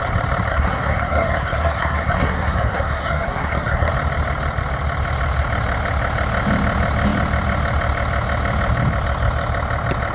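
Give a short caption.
Heavy diesel engines running steadily at idle.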